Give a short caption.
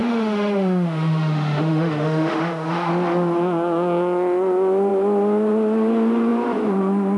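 Rally cars on a tarmac special stage, engines revving hard and dropping again as they change gear and brake for corners, one car after another with abrupt cuts between them.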